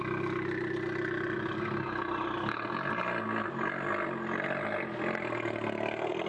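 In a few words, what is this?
car engine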